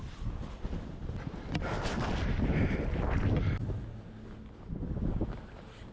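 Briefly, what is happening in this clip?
Wind buffeting an action camera's microphone as skis run fast through deep powder snow, a noisy, gusting rumble.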